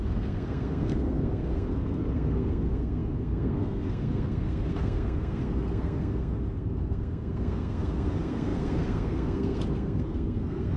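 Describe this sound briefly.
Wind buffeting the microphone.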